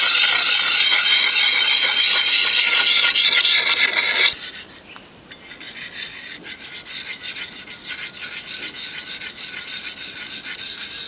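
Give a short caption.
Steel blade of a vintage cleaver being honed with a round handheld sharpening stone.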